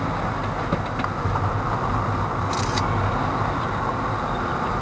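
Škoda Rapid's 1.6 MPI four-cylinder petrol engine running with tyre and road noise, heard loud from inside the cabin. There is a short burst of hiss about three seconds in.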